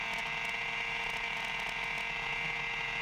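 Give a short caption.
2015 BMW S1000RR inline-four sport bike engine held at high revs in sixth gear near top speed, about 180+ mph. The pitch stays steady apart from a few slight dips and recoveries.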